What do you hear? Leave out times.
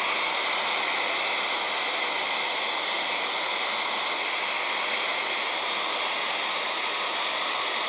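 Dirt Devil Power Max Pet bagless upright vacuum's motor running steadily with its exhaust HEPA filter taken out, a loud rush of air with a steady whine; it blows strong, hot exhaust.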